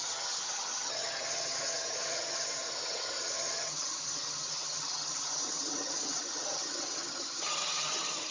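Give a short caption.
Angle grinder with a flap disc grinding steel, running steadily under load. The motor's hum shifts pitch a few times as the pressure on the disc changes.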